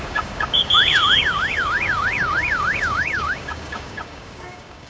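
A few short high chirps, then a brief steady high tone that turns about a second in into a warble sweeping up and down about four times a second for some two and a half seconds, followed by a few more chirps as the sound fades.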